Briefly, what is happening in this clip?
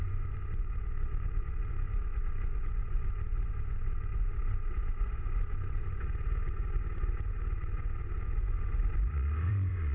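Motorcycle engines idling steadily at a stop, led by the close, even idle of a Honda Grom's 125 cc single-cylinder engine.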